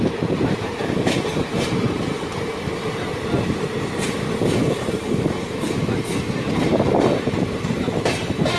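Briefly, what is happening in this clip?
A diesel-hauled passenger train of ICF coaches passing close by, with a steady rumble and the clickety-clack of its wheels over the rail joints.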